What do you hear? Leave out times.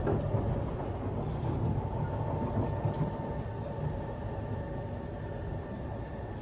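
Kawasaki C151 metro train running along the track, heard from inside the car.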